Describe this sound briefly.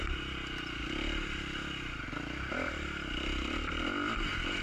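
Dirt bike engine revving up and falling back again and again as the throttle is worked through a slow, technical trail section, with clattering from the bike over the rough ground.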